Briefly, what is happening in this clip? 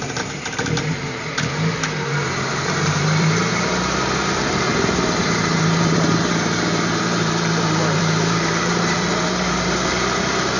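UAZ-469's engine running under load as the jeep crawls out of a muddy ditch.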